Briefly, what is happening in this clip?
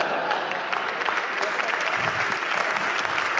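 Theatre audience applauding.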